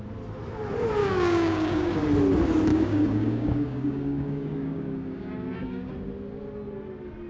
Scratchers Ln, West Kingsdown, Longfield, UK - British Superbikes 2005 ... FP1 ...
British Superbikes 2005 ... FP1 ... Audio Technica one point mic ...
26 March 2005